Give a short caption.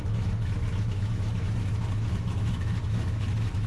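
Cammed, Procharger-supercharged 5.4-litre two-valve V8 of a 1999 Mustang GT idling steadily.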